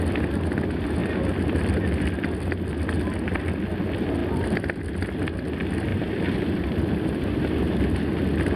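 Mountain bike rolling over a gravel road, heard from a camera mounted on the bike: a steady rumble of tyres and wind on the microphone, with scattered small clicks and rattles from the gravel and bike. The level dips briefly near the end.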